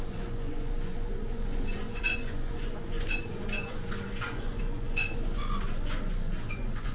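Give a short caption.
Cafe room tone.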